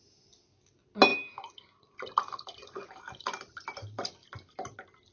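A plastic water bottle being handled: a sharp click about a second in, then a run of uneven clicks and short watery gurgles.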